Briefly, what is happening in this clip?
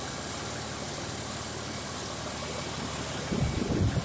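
A 2005 Cummins ISC-285, an 8.3-litre inline-six turbo diesel, running on a test stand at a steady idle.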